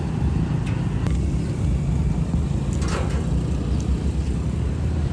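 A steady low rumble of street noise, with a sharp clack right at the start and two more about two and a half seconds in.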